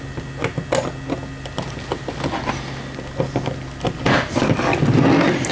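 Anderson Powerpole connector and plastic case being handled and pushed together: scattered light clicks, then a louder stretch of plastic rubbing and clicking about three and a half seconds in.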